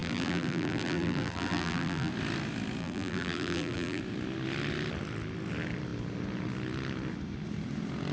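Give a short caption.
Motocross dirt bike engines revving up and down as the bikes race around a muddy track, the pitch rising and falling continually through throttle changes and gear shifts.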